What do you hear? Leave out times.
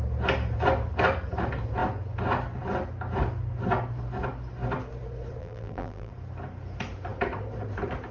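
Threaded stem of a spherical ball caster being screwed by hand into a steel tee nut in a wooden chair leg, by turning the caster's raceway.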